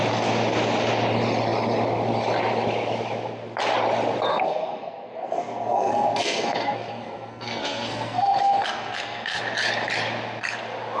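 Ice hockey play on a rink: skates scraping across the ice, a sharp crack about four seconds in, and a quick run of stick-and-puck clacks near the end, over a steady low hum.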